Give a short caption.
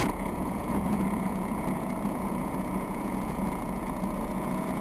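Racing skiff's engine running hard over the water with wind and water rush, easing off in steps.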